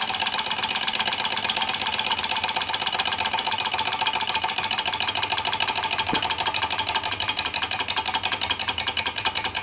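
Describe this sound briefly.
Small Stirling hot-air beam engine model running with a rapid, even clicking clatter from its beam, linkage and flywheel.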